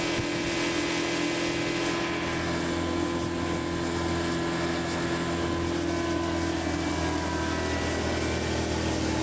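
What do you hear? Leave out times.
A 1983 90 hp V4 two-stroke outboard running steadily at planing speed, pushing a runabout across open water.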